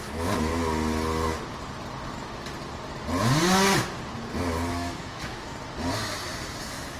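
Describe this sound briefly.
Two-stroke chainsaw engine revved in a string of short bursts, each rising in pitch, holding briefly and dropping back.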